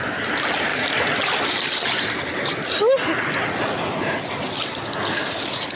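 River water splashing and lapping around a person bathing chest-deep, a steady rush of noise. A short rising cry breaks in about halfway through.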